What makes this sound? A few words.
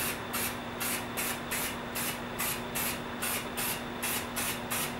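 spray can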